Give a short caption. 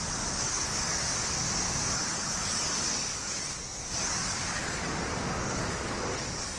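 Steady rushing wind noise from freefall airflow buffeting a helmet-mounted camera's microphone during a wingsuit flight.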